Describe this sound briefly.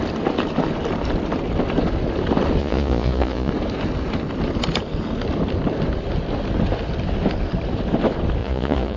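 Riding noise from an e-bike on a rough track: wind buffeting the microphone over the rolling tyres, with scattered knocks and rattles from the bike over bumps.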